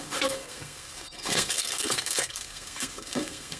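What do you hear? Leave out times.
Handling noise as a soldering station is unpacked.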